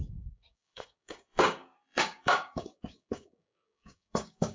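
Steel pry bar working the oil pan off a Honda K24 engine: a low thud at the start, then about eight irregular sharp metal knocks and clanks as the factory-sealed pan is levered loose.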